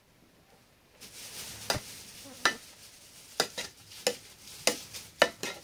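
Metal spoon stirring food in a metal pot. A soft scraping hiss begins about a second in, with about seven sharp clinks of the spoon against the pot, roughly one every half second to second.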